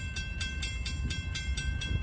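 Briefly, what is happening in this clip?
Freight train of covered hopper cars rolling past with a low rumble.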